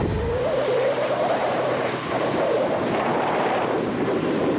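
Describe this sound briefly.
Sikorsky S-64 Skycrane twin-turbine helicopter flying low overhead: a heavy rotor rumble with a high steady turbine whine.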